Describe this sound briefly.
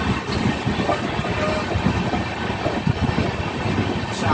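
Running noise of a passenger train coach heard from its open door: a steady rumble of steel wheels on the rails with irregular clattering knocks.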